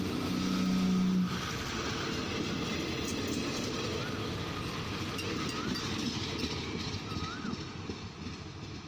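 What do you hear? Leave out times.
Daewoo diesel multiple-unit train pulling out past the platform.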